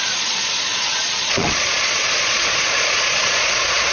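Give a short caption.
Kitchen knife chopping a green pepper on a wooden cutting board.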